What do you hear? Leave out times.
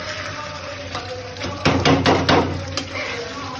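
Metal spatula stirring thick curry in a frying pan, scraping and clinking against the pan.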